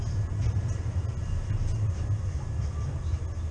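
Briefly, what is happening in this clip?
Tram running, heard from inside the passenger car: a steady low rumble of motors and wheels on the rails, with a few faint clicks.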